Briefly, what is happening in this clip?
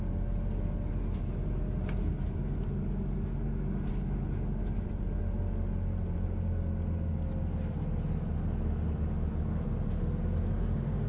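Scania articulated city bus driving, heard from inside the passenger cabin: a steady low engine drone whose pitch rises and falls several times as the bus speeds up and slows, with scattered short clicks and rattles.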